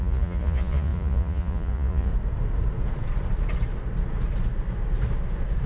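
Road and engine noise inside a moving vehicle's cabin: a steady low rumble with a few faint clicks or rattles.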